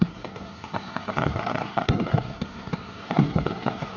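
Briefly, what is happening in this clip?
Fireworks display going off: sharp bangs in quick, irregular succession over a dense crackle of bursting shells.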